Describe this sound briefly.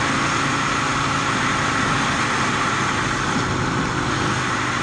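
Aprilia RSV Mille R's 60-degree V-twin engine running steadily at cruising speed, with rushing wind and road noise.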